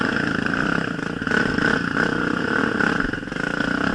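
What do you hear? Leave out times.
Dirt bike engine running on a muddy trail, its pitch rising and falling with the throttle, with a few sharp knocks from the bike over rough ground.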